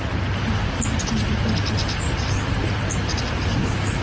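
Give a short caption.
Wombat cropping and chewing grass: faint, scattered crisp tearing and crunching clicks.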